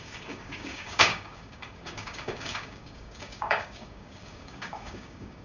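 Kitten scuffling and grappling with a feather wand toy on carpet: irregular rustling and scratching, with one sharp loud knock about half a second in and a few shorter scuffs after.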